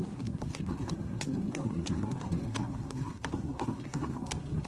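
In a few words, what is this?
footsteps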